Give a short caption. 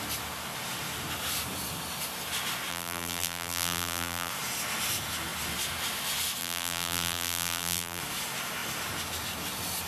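Airbrush spraying lacquer paint onto a plastic model, a steady loud hiss of air.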